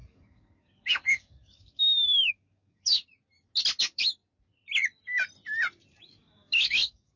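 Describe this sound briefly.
Male Oriental magpie-robin (kacer) singing: loud, varied phrases of harsh chattering notes mixed with short whistles that slide down in pitch, with brief pauses between phrases.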